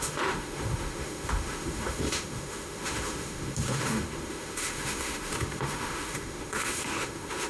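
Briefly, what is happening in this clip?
Small scissors snipping a paper tab in scattered short snips and clicks, with quieter paper-handling noise in between.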